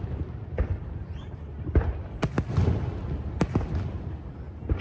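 Fireworks display: shells bursting in a string of about seven sharp bangs at uneven intervals, over a continuous low rumble.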